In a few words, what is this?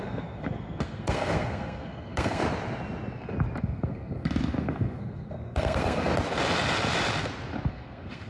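fireworks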